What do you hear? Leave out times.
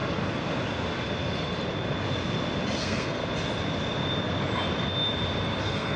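Double-stack intermodal freight cars rolling past steadily on steel rails.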